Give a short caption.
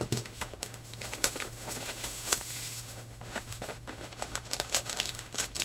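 Foil wrapper of a 2019 Tier One baseball card pack being handled and torn open: irregular crinkling and crackling with a few louder rips.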